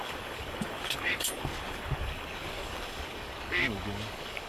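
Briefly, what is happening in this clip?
Geese honking.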